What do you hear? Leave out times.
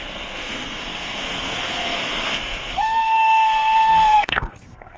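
Whitewater rapid rushing and churning right at a water-level camera.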